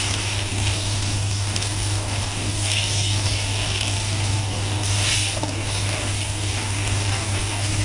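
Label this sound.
sink sprayer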